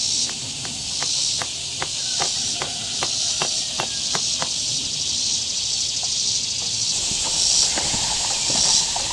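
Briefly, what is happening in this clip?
Outdoor insect chorus buzzing steadily in high, pulsing waves.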